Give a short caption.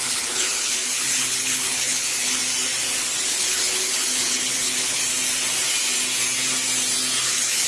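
Two handheld angle grinders with abrasive cut-off discs cutting through steel decking sheet: loud, continuous grinding of disc on metal over the steady hum of the grinder motors.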